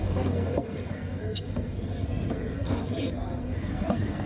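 Background voices and a steady low traffic rumble, with a few short, sharp scrapes of a large curved knife against the fish and wooden cutting board.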